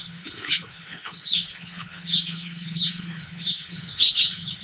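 Hot oil sizzling steadily in an iron karahi as batter fries around a metal flower-pitha mould. Over it, a bird chirps in short high notes about once or twice a second.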